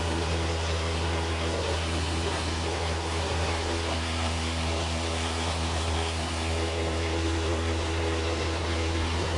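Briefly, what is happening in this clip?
Cessna 172's piston engine and propeller heard from inside the cabin in flight: a loud, steady low drone with a hiss of air over it, unchanging throughout.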